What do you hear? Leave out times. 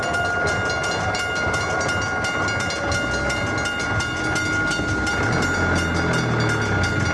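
Level-crossing bell ringing rapidly as a regional electric train pulls away.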